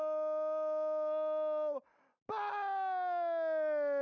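A man's voice belting long, wordless held notes: one steady note for about two seconds, then after a short break a second loud note that slowly slides down in pitch.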